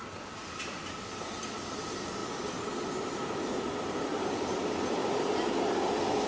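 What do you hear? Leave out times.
Yokohama Municipal Subway Green Line 10000 series four-car linear-motor train pulling out of the station. Its running noise grows steadily louder as it gathers speed past the platform.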